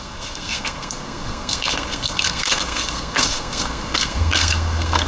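Paper banknotes being handled and counted out one by one, a series of separate crisp rustles and snaps.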